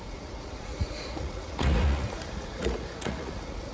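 A BMW 520d's rear car door shut with a solid thud about two seconds in, followed by two lighter clicks about a second later.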